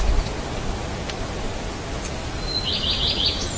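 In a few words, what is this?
songbird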